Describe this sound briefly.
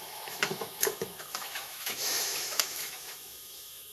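Small plastic clicks and taps as a smartphone's frame, plastic back cover and a screwdriver are handled during reassembly.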